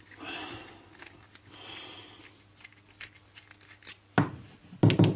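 Hands handling a brass padlock and a screwdriver: faint scraping and rustling, then near the end one sharp knock followed by a quick pair of louder knocks with a short ring, as the screwdriver and lock are set down on the work mat.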